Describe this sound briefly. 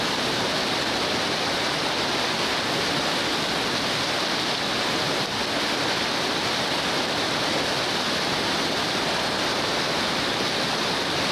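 River whitewater rapids rushing: a steady, unbroken noise that holds level throughout.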